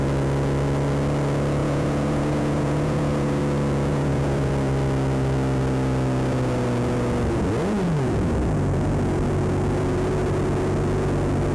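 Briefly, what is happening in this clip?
Suzuki GSX-R inline-four sport-bike engine running steadily at low revs.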